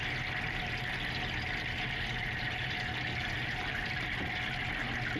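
Steady faint hiss of background noise, even throughout, with no distinct events.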